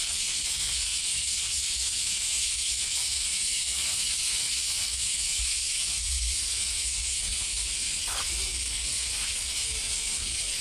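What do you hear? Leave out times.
Steady high hiss with an uneven low rumble underneath and faint, scattered voices in the background.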